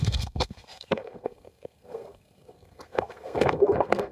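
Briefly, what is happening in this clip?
Water splashing and gurgling as a hand releases a northern pike and the phone's microphone dips underwater.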